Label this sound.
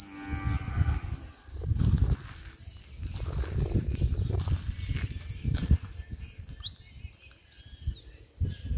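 livestock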